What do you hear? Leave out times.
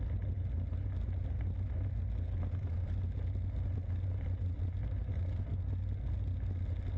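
Steady low rumble and vibration picked up by a seat-post-mounted GoPro Hero 2 as the bicycle rolls over brick and asphalt streets, with a fine rattling texture throughout.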